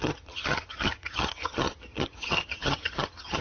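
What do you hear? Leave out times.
Hard frozen ice cubes being bitten and chewed: a dense, rapid run of sharp cracking crunches.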